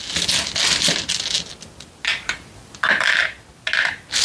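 Small plastic Azul mosaic tiles clicking and clattering as they are set down by hand, a few at a time, onto cardboard factory discs, with short rustles in between.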